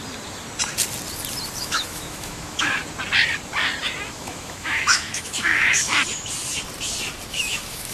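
Barbary macaques calling: a run of short, harsh squeals and chatters that come thickest and loudest in the middle.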